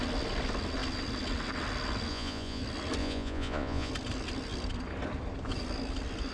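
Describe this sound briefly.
Yeti SB150 full-suspension mountain bike ridden over dirt singletrack, heard from a handlebar-mounted camera: a continuous rattle of the frame and components over the tyre noise on the trail.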